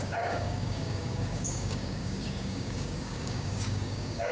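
A dog barking in short bursts: two quick barks at the start and another near the end.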